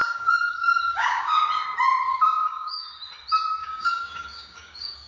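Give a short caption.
Fear-aggressive mastiff mix crying out while it fights the leash.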